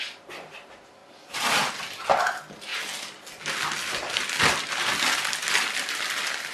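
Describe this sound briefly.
Rummaging for batteries: a string of irregular rustles and knocks.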